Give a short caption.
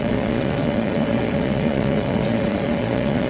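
Steady electric motor hum of a kitchen appliance, with a few faint light clicks of a plastic spoon against the pot.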